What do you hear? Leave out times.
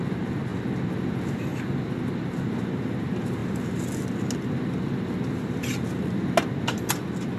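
Steady low machinery hum with scattered sharp metal clanks and knocks as sheet-metal ductwork is handled.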